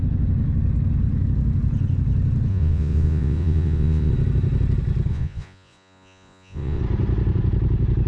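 Yamaha Ténéré 700's parallel-twin engine idling steadily. The sound drops away for about a second just past the middle, then picks up again.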